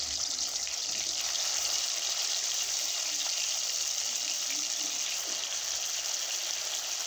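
Marinated chicken drumsticks frying in hot oil in a kadhai, a steady high sizzling hiss as more pieces are laid in.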